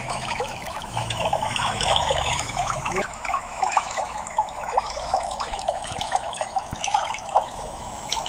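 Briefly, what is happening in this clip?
Swimming pool water trickling and dripping, a steady patter of small drops and splashes.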